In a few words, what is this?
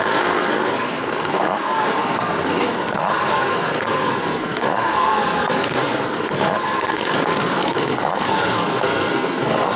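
motorcycle engine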